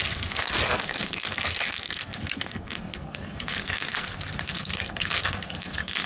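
Plastic bag crinkling and rustling in gloved hands in irregular spurts, while pipe fittings are handled.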